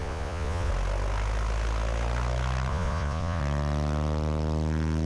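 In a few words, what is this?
airplane engine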